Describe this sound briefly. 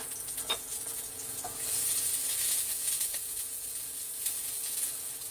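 Chopped shallots sizzling in a little hot oil in a nonstick wok, with a plastic spatula stirring and scraping them around the pan and a few sharp taps. A steady low hum runs underneath.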